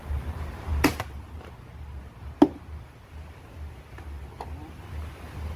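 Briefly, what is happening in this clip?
Dry sticks cracking and clacking together as they are gathered by hand.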